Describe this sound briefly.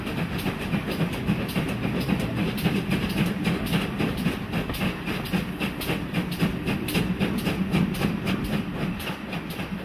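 Steam-hauled train running along the line, heard from a carriage close behind the locomotive: a fast, steady rhythmic beat with wheels clattering on the rails.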